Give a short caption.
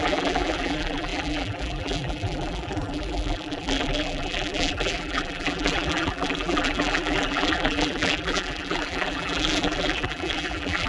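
Mountain bike riding fast downhill on a loose dirt trail: a steady rush of tyre and wind noise, with frequent clicks and knocks as the bike rattles over stones and bumps.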